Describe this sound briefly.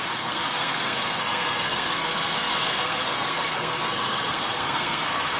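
Concrete saw cutting through a reinforced concrete bell tower wall, a steady, unbroken whining drone with no change in pitch.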